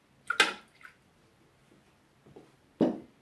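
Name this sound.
glassware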